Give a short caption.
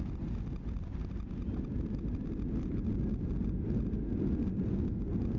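Cabin noise of a Boeing 757-200 rolling down the runway after touchdown.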